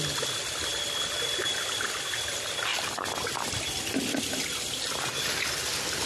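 Small stream flowing with a steady trickle, and a few short splashes in the water between about three and four and a half seconds in.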